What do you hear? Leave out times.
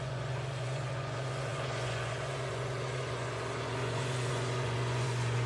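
International Harvester turbo diesel tractor engine running flat out, pulling a weight-transfer sled at a tractor pull. It holds a steady pitch and grows steadily louder as the tractor comes closer.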